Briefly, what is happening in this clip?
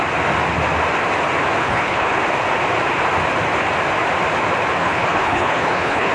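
Heavy rain falling steadily, an even hiss with no let-up.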